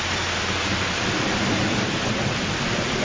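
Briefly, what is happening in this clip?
Steady rain falling.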